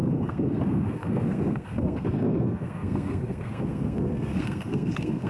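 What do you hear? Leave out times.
Wind rumbling and buffeting on a handheld camera's microphone, with irregular crunching thuds of footsteps in snow as the camera is carried.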